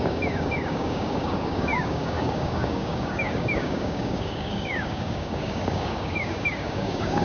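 City street ambience: a steady murmur of crowd voices and traffic, with short high chirps falling in pitch, often in pairs, every second or so.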